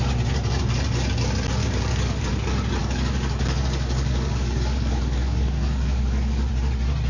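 Vehicle engines idling and rolling slowly through a car-show lane, a steady low drone under general crowd noise.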